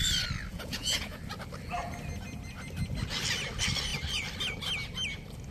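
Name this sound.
gull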